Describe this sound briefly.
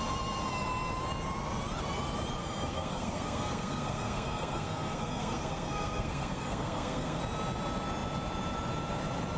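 Electric racing motorcycle at speed, heard from an onboard camera: steady wind and road rush with the electric drive's high whine.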